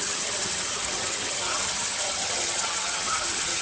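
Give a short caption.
A spice paste of onion, ginger and garlic with ground spices sizzling steadily in oil in a non-stick pan, with a metal spatula stirring it now and then. The paste is being fried down until it is well cooked.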